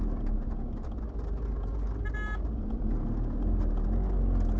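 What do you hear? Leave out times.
Steady low rumble of a car's engine and road noise heard from inside the cabin, driving slowly through rain-soaked traffic.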